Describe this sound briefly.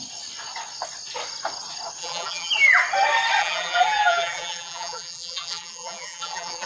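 Caged white laying hens calling.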